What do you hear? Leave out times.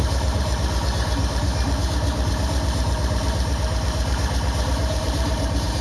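Hardcore techno over a club sound system: a fast, heavy kick drum beating in a steady rhythm under a dense wash of sound.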